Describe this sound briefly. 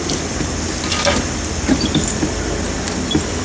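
Scattered light clicks and knocks of metal parts as an air compressor pump's cylinder head is handled and fitted, over a steady background hum and hiss.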